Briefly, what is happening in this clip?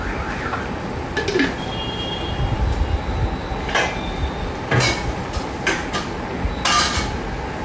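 Kitchen clatter: about half a dozen scattered knocks and clinks of cookware and utensils being handled, over a steady background hum.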